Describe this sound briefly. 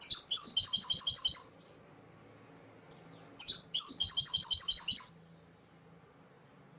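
Domestic canary singing.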